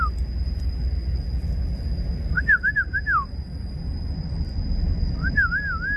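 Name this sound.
whistling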